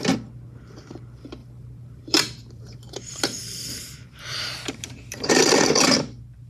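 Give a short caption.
A plastic toy washing machine in its cardboard box being handled: scattered clicks and knocks.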